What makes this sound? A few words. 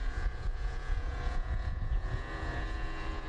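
model airplane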